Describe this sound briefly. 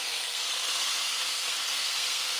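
Mitsushi electric angle grinder with an abrasive cut-off disc cutting through a rusty steel rebar.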